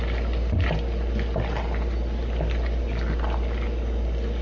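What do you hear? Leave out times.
Large stock pot boiling on a stove: a steady bubbling hiss under a constant low hum, with a few sharp knocks.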